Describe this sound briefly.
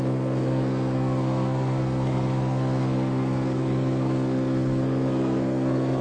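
Cirrus single-engine light aircraft's piston engine and propeller running steadily, heard inside the cockpit as a loud, even drone.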